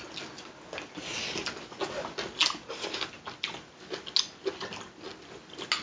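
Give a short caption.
Eating sounds: chewing of braised pork back ribs and kimchi.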